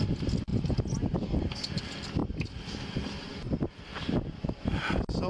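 Wind buffeting a body-worn camera's microphone as an uneven low rumble, with short knocks and rustles from the camera and the officer's clothing moving.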